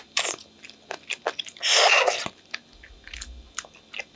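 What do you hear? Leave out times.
A person eating snails in coconut milk: five loud, short slurps as the snail meat is sucked out of the shells, with soft chewing and small clicks in between.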